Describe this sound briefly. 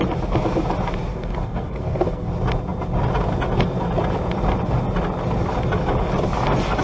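Steady rumble of a vehicle travelling over a dirt road, with wind buffeting the microphone and frequent small knocks and rattles from the bumps.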